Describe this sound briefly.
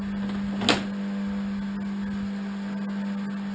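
Small electric motor humming steadily at one fixed pitch.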